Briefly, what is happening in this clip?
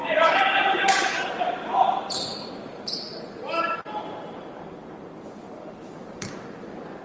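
Basketball game in a gym: a basketball bouncing on the hardwood floor, with shouting voices echoing in the large hall.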